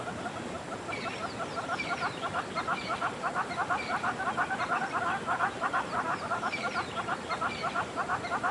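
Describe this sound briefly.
Animal calls.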